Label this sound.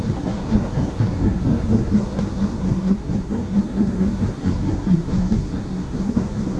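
steam train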